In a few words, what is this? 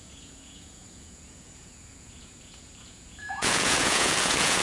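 outdoor ambience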